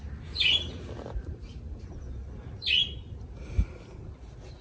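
A songbird giving short, downward-sliding chirps, twice about two seconds apart, over a faint low rumble, with a single low thump after the second chirp.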